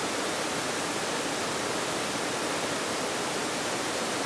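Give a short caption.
Waterfall pouring over several rock ledges.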